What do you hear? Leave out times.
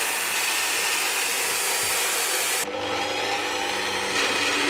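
Bosch benchtop drill press running, its Forstner bit boring into a block of Tasmanian oak: a steady motor whine with the hiss of chips being cut.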